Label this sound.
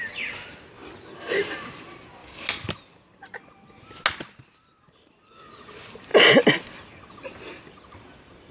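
hand slap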